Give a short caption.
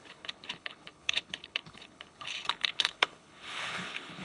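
Irregular small metallic clicks and clatter of battery cables and clip connectors being handled and hooked up at a battery, with short bursts of rustling.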